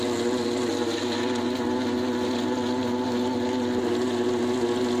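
Electric table-top wet grinder running with a steady hum, its stone rollers turning in the steel drum to grind soaked matta rice with coconut and salt into a stiff, coarse dough.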